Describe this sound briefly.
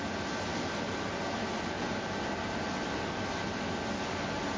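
Belt conveyor running steadily with filled sacks riding on it: a continuous mechanical rumble and rattle from the belt and rollers, with a few faint steady whining tones over it.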